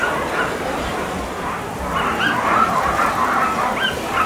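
A team of sled dogs barking and yipping, many short calls overlapping one after another.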